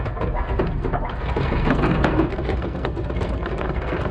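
Electric anchor windlass running, its motor humming as 10 mm galvanised anchor chain clatters rapidly over the gypsy.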